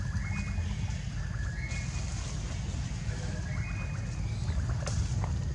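A bird calling a short stepped phrase three times, a second or two apart, over a steady low rumble.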